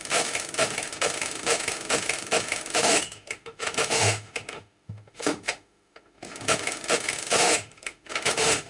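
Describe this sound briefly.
Marchant XL pinwheel mechanical calculator being hand-cranked: a rapid clatter of gears and pinwheel teeth in several runs of turns, separated by short pauses as the carriage is shifted over, working a division by repeated subtraction and adding back.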